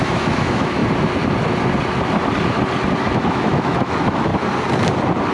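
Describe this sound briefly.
Racing kart's engine running hard, heard from on board the kart, mixed with wind and tyre noise. The engine note shifts as the kart lifts and accelerates through corners.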